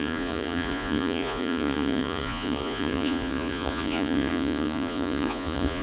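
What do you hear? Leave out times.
Low workbench sound: a steady hum, with a few faint clicks and taps as the pitch-control circuit board and soldering iron are handled during desoldering.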